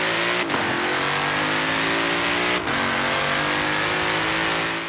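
A car engine accelerating hard, its pitch climbing steadily and dropping suddenly at two gear changes, about a second in and near three seconds, then fading out at the end.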